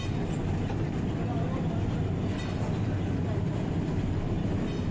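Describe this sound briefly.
Loud, steady mechanical rumble with irregular clatter, as of workshop machinery running while truck U-bolts are made.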